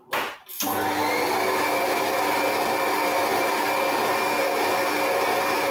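Electric stand mixer switching on about half a second in after a couple of clicks, then running steadily with a motor whine as its flat beater mixes thick cake batter.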